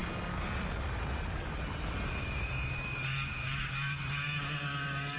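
A race vehicle's engine running steadily at speed on track, heard from onboard, with heavy wind rush on the microphone.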